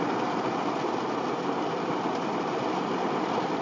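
Torrential rain drumming on a car's roof and windshield, heard from inside the cabin: a dense, steady, even noise of countless drops, a tremendous noise.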